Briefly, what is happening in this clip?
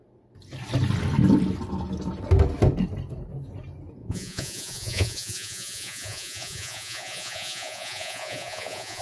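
Water sloshed out of a glass measuring cup into a stainless steel sink, with a few knocks of the glass.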